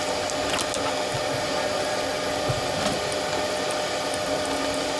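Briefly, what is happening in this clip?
Light clicks and taps of brass spacers and small screws being handled and fitted into an acrylic robot-car chassis plate, over a steady background hiss with a faint hum.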